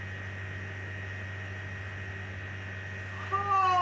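A steady low hum throughout, then near the end a short, loud pitched call that glides down in pitch.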